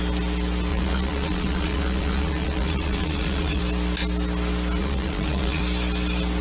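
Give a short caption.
Steady electrical mains hum.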